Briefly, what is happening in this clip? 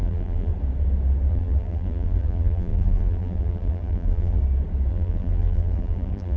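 Several Liugong single-drum road rollers driving in file, their diesel engines giving a steady, deep rumble.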